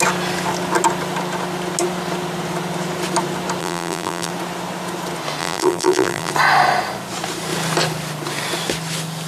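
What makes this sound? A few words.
battery clamp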